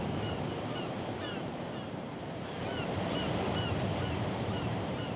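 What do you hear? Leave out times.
Steady rushing noise like surf.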